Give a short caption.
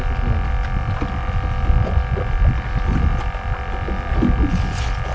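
A steady hum holding several fixed tones, over an uneven low rumble, with a few faint clicks scattered through.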